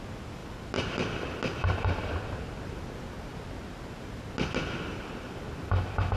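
Aerial fireworks shells bursting in the distance: a string of sharp bangs, about ten in all, in three clusters. Five come in quick succession in the first half, two close together about halfway, and three near the end, several with a deep boom beneath the crack.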